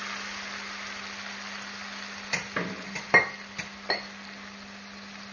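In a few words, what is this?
sizzling pan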